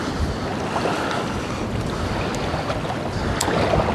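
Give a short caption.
Steady wind on the microphone and small waves lapping at the shore.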